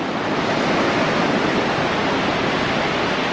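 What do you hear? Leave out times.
Ocean surf breaking along a sandy beach: a steady wash of waves with no separate crashes.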